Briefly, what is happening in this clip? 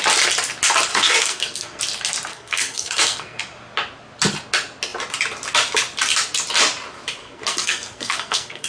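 Clear plastic packaging tray crackling and clicking as it is handled and pulled out of a cardboard toy box.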